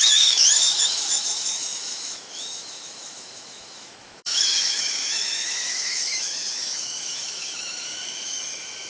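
High-pitched whine of an Axial EXO Terra RC buggy's electric motor and gear drive, rising and falling with the throttle. It is loudest at the start and fades, breaks off abruptly a little under halfway through, then comes back steadier and quieter while the buggy climbs.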